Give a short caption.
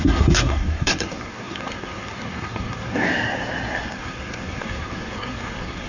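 Rain pattering steadily.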